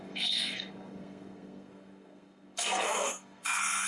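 Necrophonic ghost-box app playing through a phone speaker: short bursts of garbled, static-like sound, one about half a second in and two more near the end, over a steady low hum.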